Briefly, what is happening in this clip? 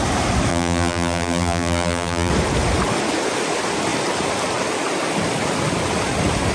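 Whitewater rapids rushing steadily over rock slabs at the head of a waterfall.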